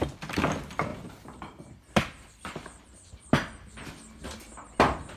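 A series of sharp, heavy knocks from demolition work on a fieldstone chimney, the hardest blows falling about every second and a half with lighter knocks between.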